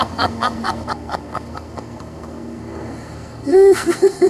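Theatrical evil laughter: a run of quick 'ha' pulses fading away over the first second or so, then a loud burst of laughing near the end.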